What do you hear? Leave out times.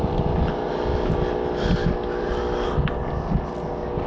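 Wind rumble on the microphone with muffled voices.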